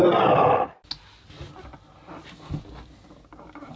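A short, loud roar-like 'ahh' yell lasting just under a second, the second of two. It gives way to faint clicks and rustles of hands handling plastic blister packs.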